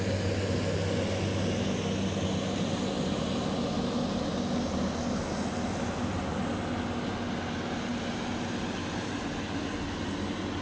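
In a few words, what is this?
engine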